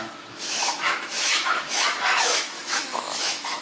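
A Rottweiler rolling and wriggling on its back on a rug, making repeated short breathy sounds, about two a second.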